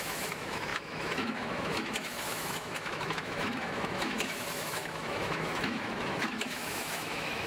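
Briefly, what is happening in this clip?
Premade pouch packing machine running, its outfeed conveyor carrying filled pouches: a steady mechanical clatter with frequent sharp clicks and knocks all through.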